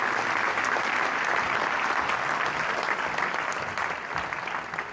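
Audience applauding, dense and steady at first, then thinning and fading near the end.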